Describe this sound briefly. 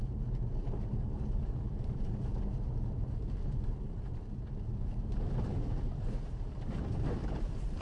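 Cabin noise of a Mercedes GLA 200 CDI 4Matic driving a wet, rutted dirt track: a steady low rumble from the four-cylinder diesel and the tyres.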